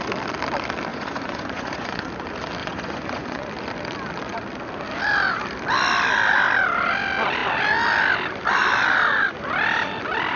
London, UK, St James Park - Chattering Geese
Went to do some test recordings for a project regarding geese, thought this was a nice interaction. The geese were expecting to be fed, instead were faced with a microphone. They came pretty close up and were basically were honking into the mic.
17 February, ~13:00